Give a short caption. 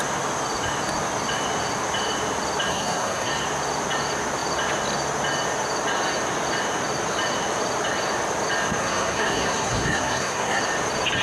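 Insects chirping in a steady, evenly repeating pattern over a constant background hiss.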